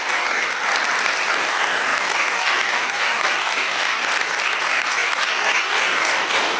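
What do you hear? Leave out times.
Audience applauding: many hands clapping together in a steady, unbroken din.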